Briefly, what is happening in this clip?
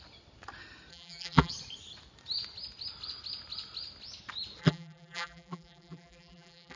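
A football being kicked up repeatedly with the outside of the left foot: a few single touches early on.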